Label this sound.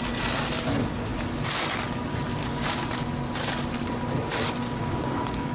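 crunching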